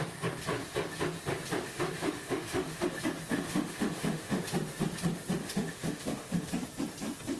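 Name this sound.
steam locomotive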